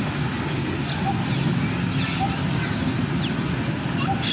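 Outdoor ambience: a steady low rumble with a thin high steady tone, and a few faint short bird chirps scattered through it.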